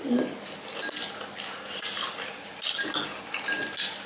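Close-miked eating: wet chewing and mouth smacks while eating momos, with a sharp click or smack about once a second.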